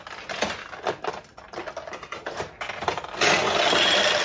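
Steel balls in a 1974 Nishijin Power Flash Thunderbird pachinko machine clicking and rattling rapidly and irregularly through the playfield pins. About three and a half seconds in, a louder, dense clatter of balls starts, with a faint high ringing over it.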